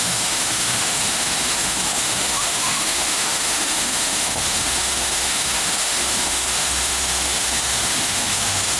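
Small waterfall at medium flow, splashing down a granite rock face: a steady, even rush of falling water.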